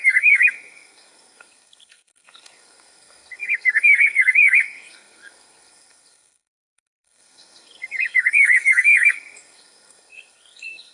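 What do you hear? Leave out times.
Rufous-browed peppershrike (pitiguari) singing.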